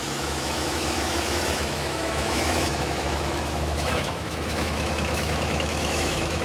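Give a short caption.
Big school bus engines revving hard under load as the buses shove against each other, the engine note rising and falling repeatedly.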